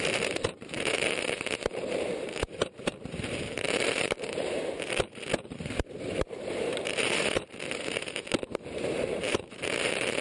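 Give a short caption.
Consumer fireworks firing a dense barrage from the launch board close by: a rapid, unbroken run of sharp launch bangs and aerial bursts, with crackling and hiss between them.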